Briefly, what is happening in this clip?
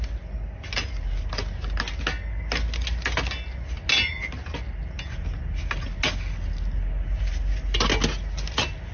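A metal hand rake scraping and raking through loose soil, giving irregular clicks and scratches.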